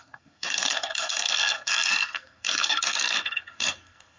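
Glass mancala gems clattering against each other and the wooden board: several bursts of dense rattling over about three seconds, then one sharp click.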